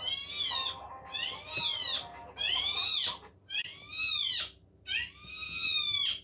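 A domestic cat meowing over and over, about six high-pitched meows roughly a second apart, each rising and then falling in pitch.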